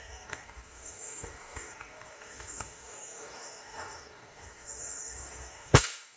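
A steady, high-pitched drone of insects, then a single sharp rifle shot about six seconds in.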